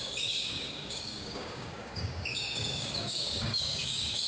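Basketball being dribbled and sneakers squeaking on a hardwood gym floor during play: many short, high-pitched squeaks over repeated low ball thuds.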